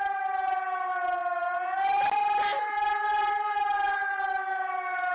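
Civil defense siren sounding the warning tone of a test alarm, a steady howl that dips and rises slightly in pitch and slowly falls near the end.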